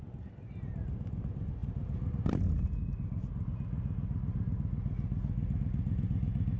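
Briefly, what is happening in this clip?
2008 Yamaha motorcycle engine running through handmade stainless pipes as the bike rides off and circles back.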